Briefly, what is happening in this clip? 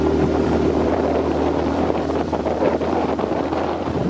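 A small boat's motor running steadily while underway, its note holding even, with water rushing past the hull and wind on the microphone.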